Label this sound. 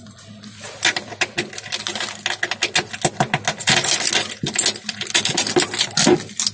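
keys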